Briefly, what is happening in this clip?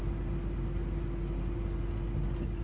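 Interior of a Newag Impuls 2 electric multiple unit standing at a station: a steady hum from the train's equipment and ventilation, with a constant tone.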